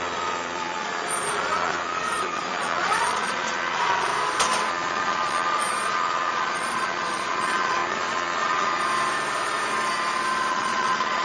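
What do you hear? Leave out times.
Kubota M5140 tractor's diesel engine running steadily while working a loaded box blade across dirt, its note dipping and recovering a couple of times as the load changes.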